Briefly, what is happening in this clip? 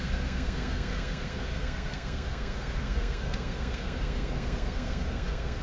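An old Ford running down the road: a steady low engine and road rumble.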